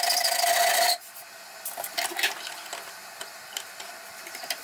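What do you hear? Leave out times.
Hand saws cutting through a maple plank.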